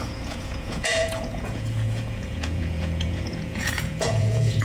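Metal fork clinking on a plate: one sharp clink about a second in and a few lighter clicks near the end, with faint eating sounds between.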